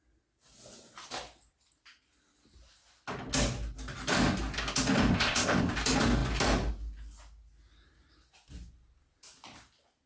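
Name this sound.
box lid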